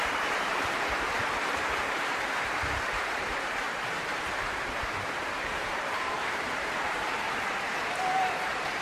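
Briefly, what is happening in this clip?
Concert hall audience applauding steadily after a choral and orchestral performance.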